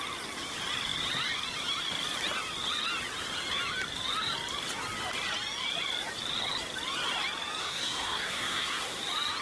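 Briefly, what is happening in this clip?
A dense spring chorus of birds and frogs calling from the marsh: many overlapping chirping calls.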